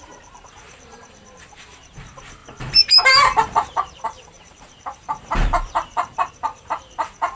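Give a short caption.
Cucak rawis bulbul calling in bouts: gliding whistled phrases, sharp single notes, and fast chattering runs of rapid repeated notes, with short pauses between bouts.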